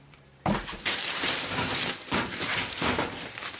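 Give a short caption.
Cardboard shipping box being opened and handled: a string of knocks and scrapes.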